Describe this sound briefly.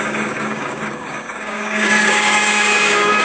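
A homemade CNC lathe's milling spindle, fitted with a 6 mm two-flute flat-end mill, is cutting a spinning block of wood into a sphere.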